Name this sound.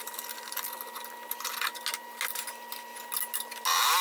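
power tools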